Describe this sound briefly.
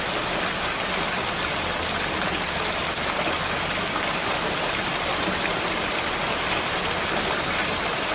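Steady rain falling on a roof, an even wash of many small drop hits.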